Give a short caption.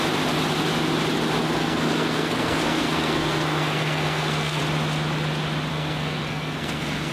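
A Doral Monticello sports cruiser's Mercruiser 4.2-litre D-Tronic six-cylinder diesel running at planing speed, a steady drone over the rush of water.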